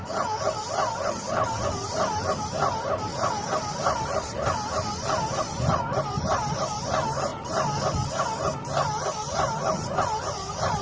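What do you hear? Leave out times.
Airless paint sprayer spraying paint onto a metal roof.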